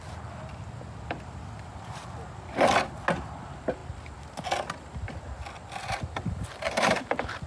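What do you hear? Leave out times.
Scattered sharp knocks and clatters of wooden ramp boards being pushed and shifted against a toy trailer and its wooden support blocks, about six in all.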